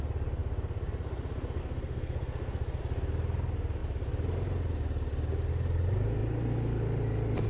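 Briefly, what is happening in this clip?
Motor scooter engine running while riding off and cruising, with wind and road noise.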